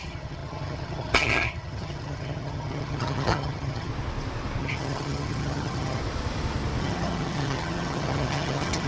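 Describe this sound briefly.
Steady low roar of a gas wok burner under a large wok, with a metal spatula scraping and clanking against the wok as noodles are stir-fried.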